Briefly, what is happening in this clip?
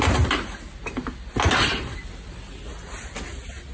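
Kick-starter of a Honda Lead 100 two-stroke scooter being kicked over without the engine firing, turning it over to check compression. Clicks and clunks.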